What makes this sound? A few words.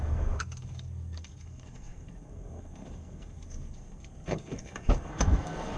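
car door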